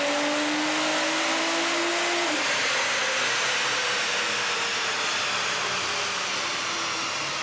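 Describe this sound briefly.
Nissan GT-R R35's twin-turbo V6 at full throttle on a chassis dyno.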